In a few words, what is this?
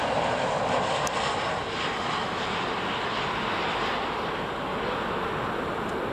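jet airliner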